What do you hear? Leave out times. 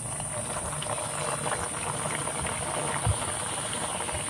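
Stuffed fish-shaped maida-dough pieces deep-frying in hot oil in an aluminium kadai.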